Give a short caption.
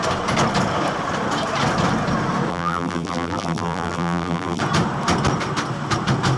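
Open passenger wagon of a small tourist train rolling along, with a steady rumble and many irregular rattling clicks from the wagon.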